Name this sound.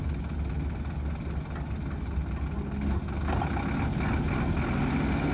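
diesel engine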